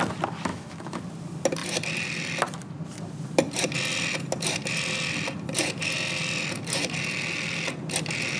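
A telephone being dialled: about six short runs of rapid mechanical clicking, each a second or less, with brief pauses between them.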